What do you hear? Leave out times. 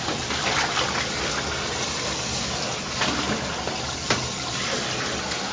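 Water running and splashing steadily as boiled thin noodles are drained and rinsed in a wire-mesh strainer over a steel sink, with a few louder splashes and knocks along the way.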